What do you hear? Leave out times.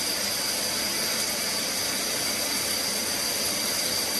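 CNC vertical milling machine cutting a brake caliper bracket under flood coolant: the spindle and cutter give a loud, steady high whine over an even hiss.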